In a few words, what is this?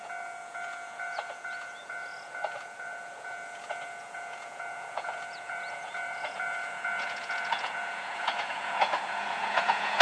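diesel train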